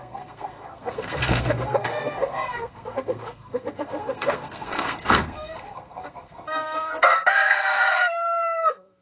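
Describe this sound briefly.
Chickens clucking.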